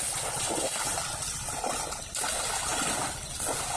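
Pond water splashing and sloshing in irregular surges, with a few sharper splashes about a second apart.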